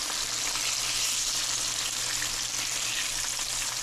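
Battered snapper fillets deep-frying in hot oil in a cast-iron skillet: a steady sizzle.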